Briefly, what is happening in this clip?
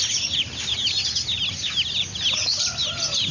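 A boxful of baby chicks peeping.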